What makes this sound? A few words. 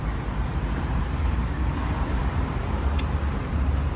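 traffic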